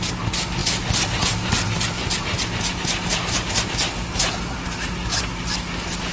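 Alcohol-dampened cloth rubbing over a stained briar pipe bowl, wiping off stain in quick faint strokes about four a second. A low steady hum runs underneath.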